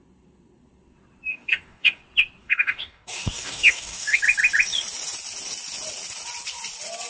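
Small birds chirping in short quick calls, then about three seconds in a steady hiss of steam escaping from a pressure cooker's weight valve starts suddenly, with a single knock just after it and a few more chirps over the hiss.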